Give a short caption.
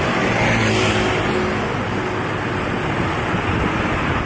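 Rushing wind and road noise on the microphone of a moving bicycle.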